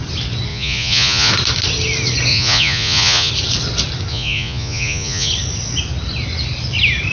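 Small wild birds calling in the background, many short falling chirps, over a rustle of dry leaf litter with two sharp clicks about one and a half seconds in.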